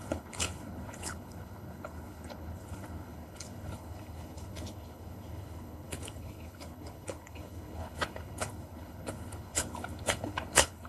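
Close-miked eating: pizza crust being bitten and chewed, with many short, crisp crunches that come more often near the end. A low steady hum runs underneath.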